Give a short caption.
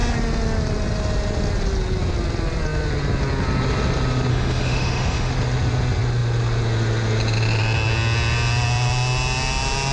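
High-performance 100cc two-stroke racing kart engine at full throttle on a lap.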